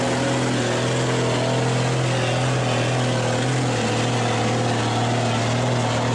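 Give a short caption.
Trial truck's engine running under load as the truck climbs a steep rocky slope.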